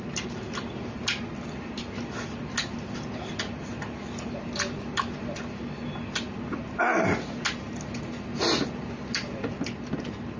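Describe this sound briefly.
A person eating close to the microphone: chewing and lip-smacking with many small clicks, over a low steady hum.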